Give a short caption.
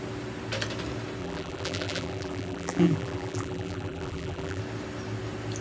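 Close-miked chewing of tortilla-chip nachos, with scattered sharp crunches as chips are bitten, over a steady low hum.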